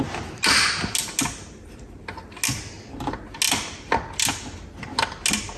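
Irregular sharp clicks and clanks of hand tools and parts being handled while the intake manifold is being taken off. The loudest is a snap about half a second in, which trails off in a short hiss.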